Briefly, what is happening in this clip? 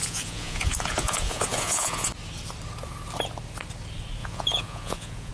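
Scattered clinks, clicks and knocks of hands working on a Stihl string trimmer and a metal fuel can: caps taken off and handled while the trimmer is refuelled. A steady low hum and a few faint bird chirps lie behind them.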